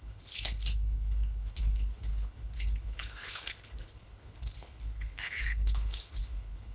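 Slime being squeezed from a plastic piping bag into a bowl: squishy, crackly squeezing and crinkling of the plastic bag in several short bursts, over a low handling rumble.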